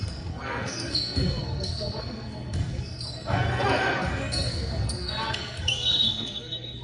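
A volleyball rally: a ball being struck by players' hands and arms, several sharp thumps echoing in a gymnasium, the loudest about five and a half seconds in. Short high squeaks from sneakers on the hardwood court come in between, with players calling out.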